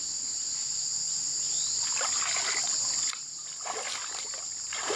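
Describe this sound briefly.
Steady, loud chorus of insects buzzing in two high shrill bands.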